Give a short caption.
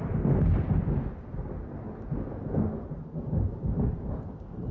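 Deep rumbling noise like thunder.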